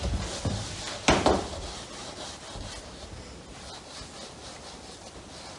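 Hands rubbing and handling an object at a kitchen counter, with one sharp knock about a second in, then a fainter, steady rubbing.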